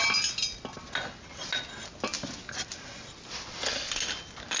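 Metal clinks and scrapes from handling a disc-brake caliper and a screw-type caliper piston compressor tool: a scrape at the start, then scattered sharp clinks with quiet gaps between.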